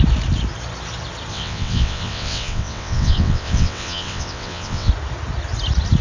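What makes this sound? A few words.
wind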